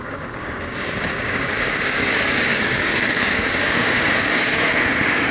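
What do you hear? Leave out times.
Ground spark-fountain firework spraying sparks with a steady, loud rushing hiss.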